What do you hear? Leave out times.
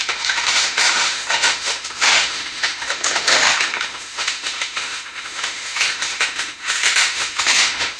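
Wrapping being torn open and crinkled by hand around a book.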